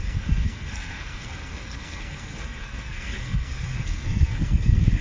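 Garden fountain jets splashing, under an uneven low rumble of wind buffeting the microphone that swells in gusts.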